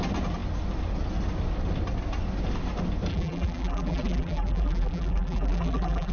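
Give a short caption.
Ikarus 280.54 articulated bus's diesel engine running steadily under way.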